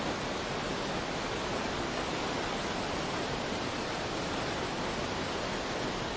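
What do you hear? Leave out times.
Floodwater rushing and heavy rain: a steady, loud rush of noise.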